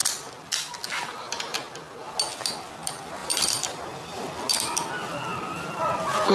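Scattered light metallic clicks and clinks of timing sprockets, belt and tools handled on a Mitsubishi 4D56 diesel engine's front end as its timing belt is fitted. Near the end comes one short, loud sound that falls in pitch.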